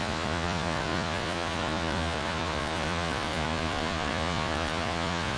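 Steady, even rushing noise with no pitch to it.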